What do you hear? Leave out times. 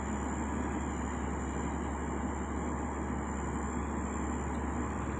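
Diesel engine of a Sany motor grader running steadily as it works, spreading gravel, with a steady high-pitched whine above it.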